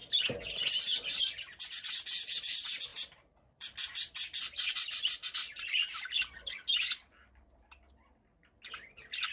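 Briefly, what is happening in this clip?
Budgerigars chirping and warbling in fast, continuous chatter.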